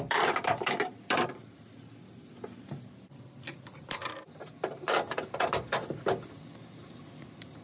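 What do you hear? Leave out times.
Unboxing and handling noises: cardboard and packing paper rustling and scraping, with irregular metal clinks and clanks from the steel parts of a B&W fifth-wheel hitch.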